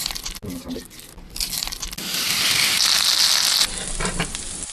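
Edited ASMR cooking sounds of a red snapper: the fish is handled in a wet spice marinade, then a hiss builds for over a second and cuts off abruptly, then comes a softer crunch as a metal spatula cuts into the grilled, charred fish.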